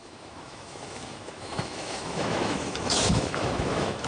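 Hedge slasher chopping into a hornbeam hedge: leaves and shoots rustle, growing louder, then one sharp swishing chop as the blade cuts through the shoots about three seconds in.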